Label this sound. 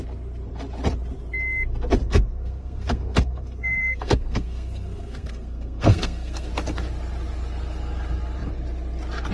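car interior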